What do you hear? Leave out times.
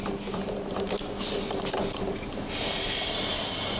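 Ratchet wrench clicking faintly as the nuts and bolts on the inner driveshaft flange are run down, over a low steady hum.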